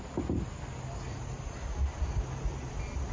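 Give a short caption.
Insects chirring steadily in a high, even band.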